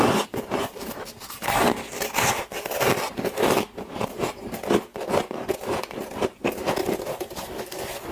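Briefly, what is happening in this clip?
Close-miked biting and chewing of soft freezer frost: dense, continuous crackling crunches.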